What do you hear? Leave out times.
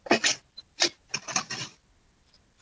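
Several short rustling, scraping noises as garden pots and a bucket are handled.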